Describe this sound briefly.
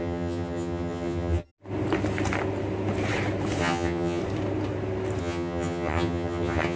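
Mukbang eating sounds: soft slurping and chewing of short 'mouse noodles' (silver needle noodles).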